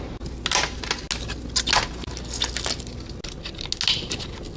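Cooked lobster shell being cracked and pulled apart by hand: a scattered series of short sharp cracks and snaps, the strongest about a second in and near the end.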